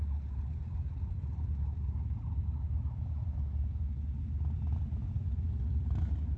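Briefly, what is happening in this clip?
Low, steady rumble of a CSX mixed freight train moving away down the line, with faint, evenly spaced high ticks over it.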